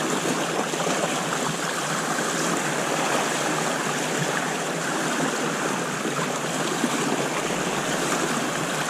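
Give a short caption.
Water rushing and splashing steadily along the hull of a sailing ketch moving downwind under headsail at about three and a half knots.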